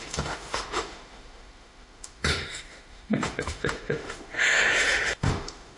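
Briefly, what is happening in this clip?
Cardboard boxes being handled.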